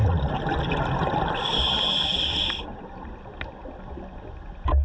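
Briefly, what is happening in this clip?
Scuba diver's breathing heard underwater.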